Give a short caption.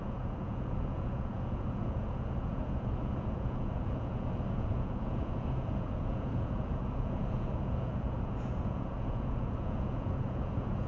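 Steady road noise inside a car cruising at highway speed: an even drone of tyres and engine.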